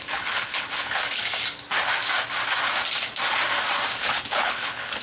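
Ice cubes poured from a plastic container into a blender jar, clattering against the jar and each other in a dense stream of clicks, with a short lull about one and a half seconds in.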